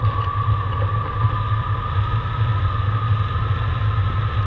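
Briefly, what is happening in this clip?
Airflow over a chasecam trailing a paraglider in flight: a steady low rush of wind with a steady high tone that wavers slightly in pitch.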